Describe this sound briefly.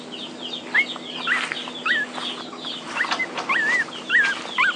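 A litter of young puppies whimpering and squealing in many short, high calls scattered throughout, over a steady low hum.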